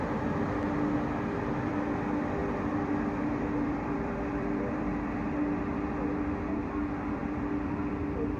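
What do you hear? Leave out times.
Passenger express train running.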